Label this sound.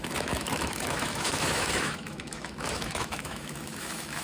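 plastic bag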